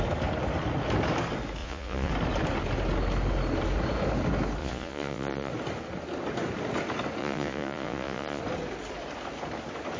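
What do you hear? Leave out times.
Downtown street traffic.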